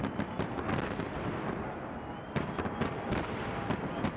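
Aerial firework shells bursting overhead: rapid, irregular sharp cracks and pops over a continuous rumble. The cracking thins out briefly about halfway through, then picks up again in a dense cluster.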